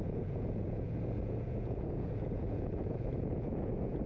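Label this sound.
motorcycle engine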